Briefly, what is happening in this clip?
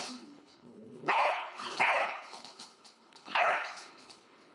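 Staffordshire bull terrier puppy barking.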